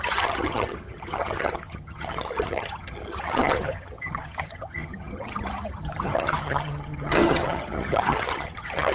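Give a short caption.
ProBoat Impulse 32 radio-controlled boat on the water: irregular rushing surges of water spray and wash.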